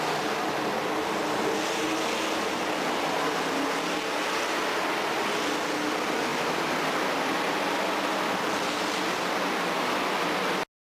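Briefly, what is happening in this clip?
Race car engines running on the circuit.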